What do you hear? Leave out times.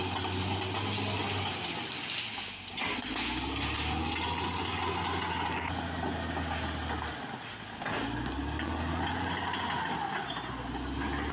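Caterpillar D6R XL crawler dozer's diesel engine working hard, its revs swelling and sagging again and again as the dozer pushes into brush and trees.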